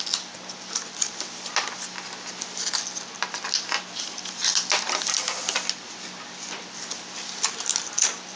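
Small, irregular clicks and taps of plastic and metal as the video cable connector is handled and pushed onto the back of a laptop LCD panel, over a faint steady hum.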